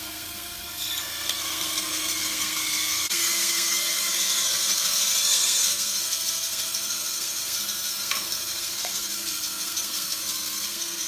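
A Grizzly G0555LX 14-inch bandsaw running and cutting through a wooden board on its first test cut. The cutting noise grows louder about a second in, is strongest in the middle, and eases off toward the end as the cut finishes.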